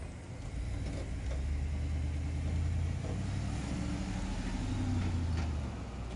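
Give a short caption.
Wrecker tow truck's engine running as it drives past, growing louder.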